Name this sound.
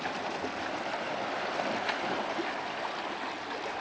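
sea waves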